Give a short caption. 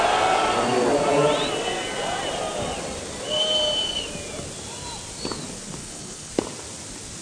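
Tennis rally on a clay court.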